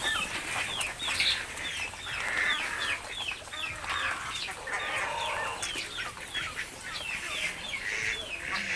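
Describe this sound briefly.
A flock of domestic laying ducks quacking and chattering: many short calls overlapping.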